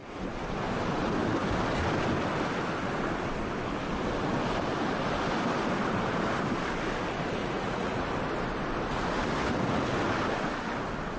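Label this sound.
ocean waves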